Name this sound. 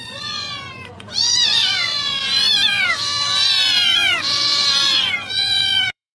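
cat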